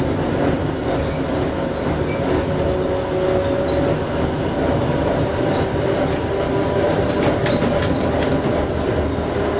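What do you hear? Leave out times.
Vintage ASEA-built SS A1 tram running on its rails, heard from the driver's platform: a steady rumble of wheels with the traction motors' hum and whine slowly shifting in pitch.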